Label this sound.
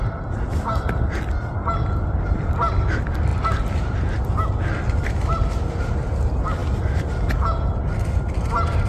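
goose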